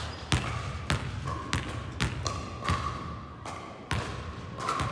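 Basketball bouncing on a sports hall floor, about two bounces a second in an uneven dribbling rhythm.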